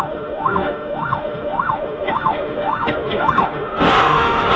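Emergency vehicle siren sweeping up and down quickly, almost two rises a second. It cuts off about four seconds in and gives way to a loud hissing noise.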